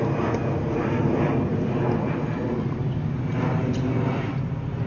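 A loud, steady low engine drone. A tennis racket strikes the ball about three and a half seconds in.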